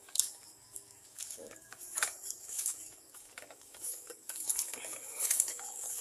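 Close, irregular rustling and crinkling with several sharp cracks, over a faint steady high-pitched drone.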